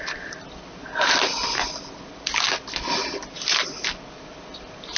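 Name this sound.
paper handling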